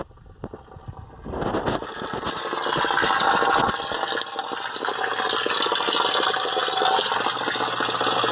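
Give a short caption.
Water running and splashing steadily in an aquaponic pond.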